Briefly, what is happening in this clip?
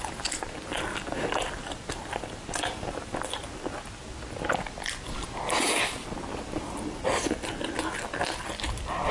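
Close-miked eating: bites into a cream-dipped pastry and a soft bread roll, with chewing, wet mouth sounds and irregular clicks. A few louder noisy bursts stand out.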